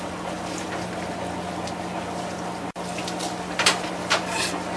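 Chef's knife chopping cilantro on a plastic cutting board: a few short knocks in the second half, over a steady low hum.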